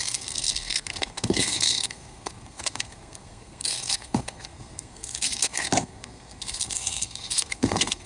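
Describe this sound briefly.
Snap-off utility knife cutting into a bar of soap.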